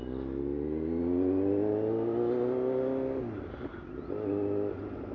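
Motorcycle engine with an aftermarket exhaust accelerating: its pitch climbs steadily for about three and a half seconds, drops off sharply at a gear change, then runs steady near the end.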